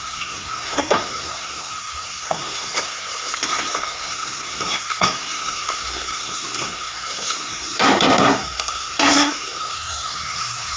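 Sliced onions, green chillies and garlic sizzling in hot oil in a coated kadhai, with a metal spatula stirring and scraping against the pan. Two louder scrapes come about two-thirds of the way through.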